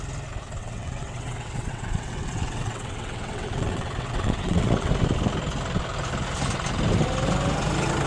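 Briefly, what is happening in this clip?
Diesel tractor engine running under load, pushing a loaded trailer sunk deep in mud.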